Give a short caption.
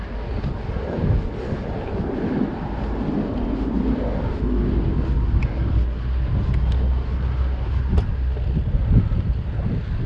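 Wind on the microphone and tyres rolling on asphalt as a mountain bike runs downhill, with a few sharp clicks and knocks from the bike.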